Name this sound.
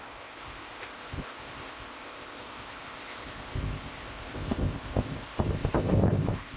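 wind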